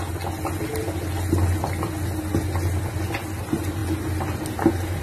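Coconut-masala curry gravy bubbling faintly at a boil in a frying pan, with soft scattered pops and plops as peeled small onions are dropped in one at a time.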